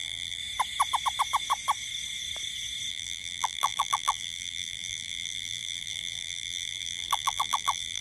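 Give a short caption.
Steady, high night-time insect trilling.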